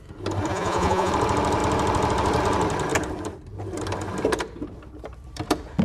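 Domestic sewing machine stitching, running steadily for about two and a half seconds and then stopping, as it backstitches over the first few stitches to lock the start of the seam. A shorter, quieter run follows, then a few light clicks.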